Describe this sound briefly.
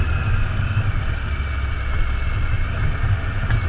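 Triumph Tiger adventure motorcycle's three-cylinder engine running under way on a rough gravel track, with a heavy low rumble. Its pitch rises and falls with the throttle.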